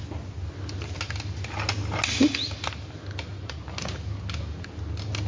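Scattered light clicks and taps over a steady low hum, with one short squeak about two seconds in.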